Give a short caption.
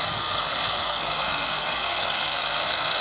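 Caterpillar 944 wheel loader's diesel engine running steadily while it works a pile of felled oil palm trunks, with a few short knocks.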